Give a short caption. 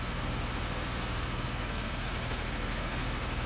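An engine running steadily at idle, a constant hum with a few held tones.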